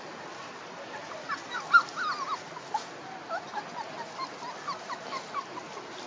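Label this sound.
puppy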